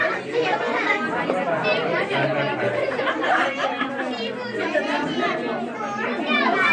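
Many people talking over one another at once: steady crowd chatter in which no single voice stands out.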